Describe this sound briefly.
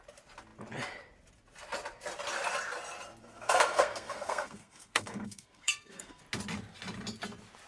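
Stainless steel plates, bowls and spoons clinking and scraping as they are handled and set down.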